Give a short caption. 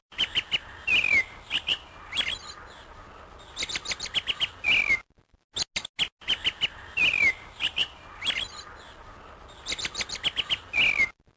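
Birds chirping and twittering, with short falling calls: a brief birdsong recording looped over and over.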